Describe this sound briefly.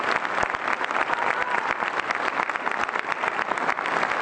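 Audience applauding, a long, steady ovation in a concert hall.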